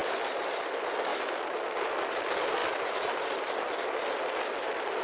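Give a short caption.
Steady, loud rush of wind on the microphone of a moving two-wheeler, mixed with road and traffic noise and thick with rapid crackling from wind buffeting.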